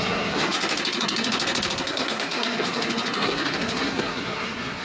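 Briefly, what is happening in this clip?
Hydraulic railroad track maintenance machine working on the track.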